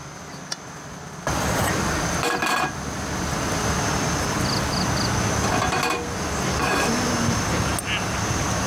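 A metal spoon clinks and scrapes against camp cookware while food is served from a pot, over a steady rushing noise that starts abruptly about one and a half seconds in. A thin, steady high insect drone runs underneath.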